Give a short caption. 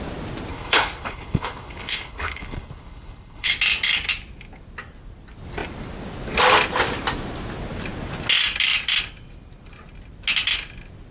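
Sharp metallic clicks.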